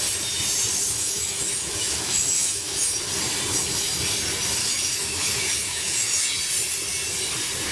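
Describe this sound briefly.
TopGon coal cars of a freight train rolling past: a steady rumble of steel wheels on the rails, with a thin, high-pitched wheel squeal running over it.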